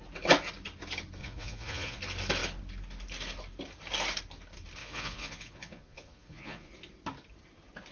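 Rustling and crinkling of packaging as a small cardboard box of 3D glasses is handled and opened, with a sharp click about half a second in.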